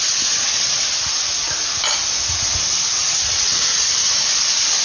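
Pappardelle and bolognese sauce with butter sizzling in a hot sauté pan as they are tossed with tongs, a steady hiss. There is one short click about one and a half seconds in.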